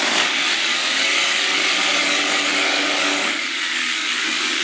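A pack of supermoto motorcycle engines revving together on a start grid, a loud dense mix of several engines at once, wavering in pitch. The deepest part of the sound thins out about three and a half seconds in.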